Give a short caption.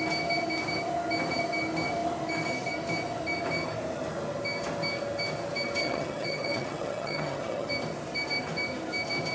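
Treadmill motor running with a steady whine and footfalls on the belt, while the console beeps in quick repeated runs.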